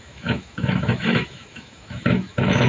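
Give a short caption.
A child's voice making growling animal noises for a fight between toy animals.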